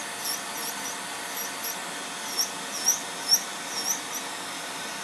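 Electric nail drill running with a steady hum as its burr grinds down thick, fungus-thickened toenails to thin them. Repeated short high squeaks come and go over the hum.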